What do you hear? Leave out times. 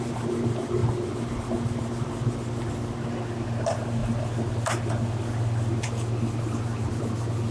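A whiteboard being wiped clean with a duster: soft, repeated rubbing strokes on the board's surface.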